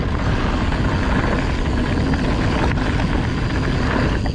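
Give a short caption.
Wind buffeting the bike-mounted camera's microphone, with the rumble of mountain-bike tyres rolling over a dirt trail, a steady low rush.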